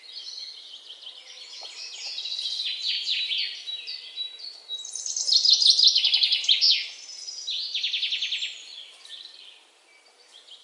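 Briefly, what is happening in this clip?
Birds singing.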